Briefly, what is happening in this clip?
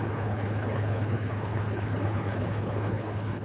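A fishing trawler's engine running with a steady low drone, under wind and water noise.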